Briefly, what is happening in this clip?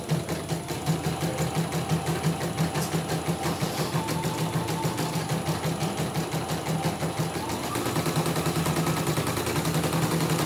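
CNY E900 embroidery machine stitching a test design, a rapid steady patter of needle strokes over a motor whine that slides up and down in pitch as the hoop moves.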